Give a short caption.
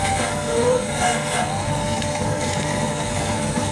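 Woodfast HB350A band sawmill sawing through a log, its blade running steadily with a constant whine as the saw head feeds along the cut.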